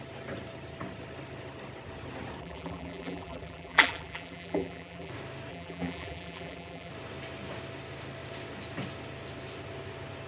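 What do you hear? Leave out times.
Water running from a garden hose and splashing.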